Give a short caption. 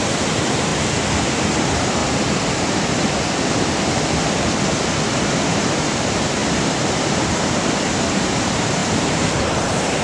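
Steady rush of a fast-flowing creek running high after heavy rain, its current churning white over the rocks.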